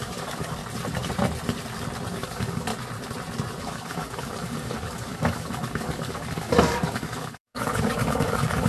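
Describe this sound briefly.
Water pouring steadily from a hose into a large plastic tub, over a steady machine hum.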